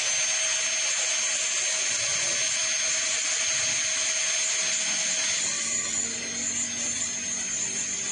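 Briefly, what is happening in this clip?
High-speed dental air-turbine handpiece running with its water spray while the bur cuts a cavity preparation in a plastic typodont molar: a steady high whine over hiss.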